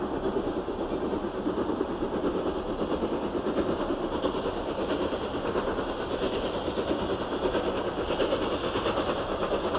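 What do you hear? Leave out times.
V2 class 2-6-2 steam locomotive hauling a freight train up a steep gradient: a continuous heavy rumble of the working engine, with the wagons clattering over the rail joints.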